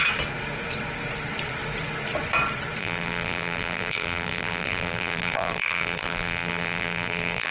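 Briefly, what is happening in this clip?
Black plastic spatula scraping and knocking against a stainless steel pot as cubed pork belly is stirred, in irregular strokes. Under it, a faint steady sizzle of the pork and onion frying in oil.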